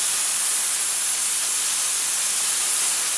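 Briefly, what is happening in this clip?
Cut 80 plasma cutter with a built-in air compressor cutting thick steel plate by hand: a loud, steady hiss of the plasma arc and air jet.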